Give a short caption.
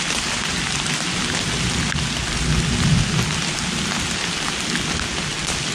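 Campfire crackling.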